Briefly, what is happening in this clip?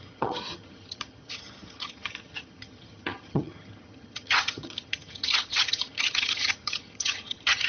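An onion being peeled and cut with a knife on a wooden cutting board: its dry, papery skin crackles and tears in quick runs, with single knocks of the knife on the board.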